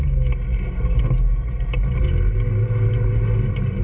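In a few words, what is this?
go-kart engine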